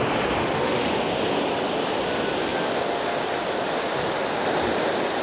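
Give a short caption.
Surf breaking and washing up a sandy beach: a steady rush of waves and foam.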